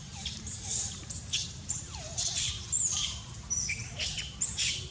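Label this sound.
monkey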